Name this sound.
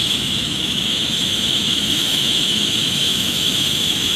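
sizzling meat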